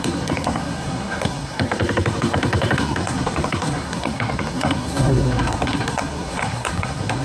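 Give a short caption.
Continuous typing on a Keychron K6 mechanical keyboard with Gateron Milky Yellow linear switches lubed with Krytox 205G0, set on a desk mat: a dense, steady run of keystrokes.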